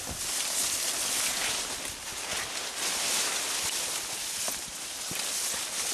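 Leafy branches and brush swishing against rain jackets and a nylon pack rain cover as hikers push through dense wet undergrowth, a hiss that swells and fades again and again, with a few soft knocks of footfalls.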